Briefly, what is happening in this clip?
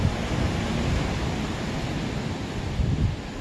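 Ocean surf washing on the shore, with wind buffeting the microphone in gusty low rumbles.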